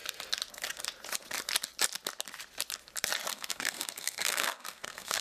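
Foil trading-card booster pack wrapper crinkling and crackling as it is handled and torn open, in many quick, irregular crackles.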